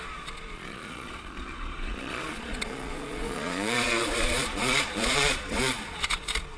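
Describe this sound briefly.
KTM dirt bike engine revving up and falling back again and again as the throttle is worked, with rattles and clatter from the bike over rough ground and wind buffeting the helmet microphone.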